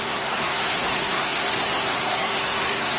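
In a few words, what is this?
lathe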